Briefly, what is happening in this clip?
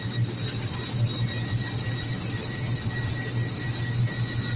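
Inside a moving bus: steady engine drone and road noise while it drives along, with a thin, steady high-pitched whine running over it.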